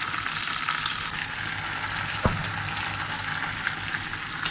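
Ham slices sizzling in a little oil in a nonstick frying pan: a steady hiss, with a sharp tick about halfway through and another near the end.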